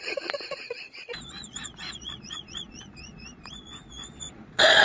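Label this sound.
laughter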